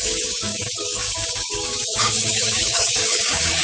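Sliced onions sizzling in hot oil in a steel kadhai, with a steel spoon knocking and scraping against the pan as they are stirred. The hiss gets a little louder about two seconds in.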